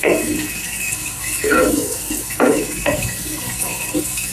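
A wooden spatula stirring thick, wet masala paste in a non-stick kadai: a few sharp knocks of the spatula against the pan, with soft wet sounds of the paste being turned.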